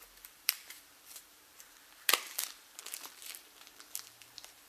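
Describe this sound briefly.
Plastic wrapping crinkling and tearing as it is cut and pulled off a new iPhone 5s box: uneven crackles.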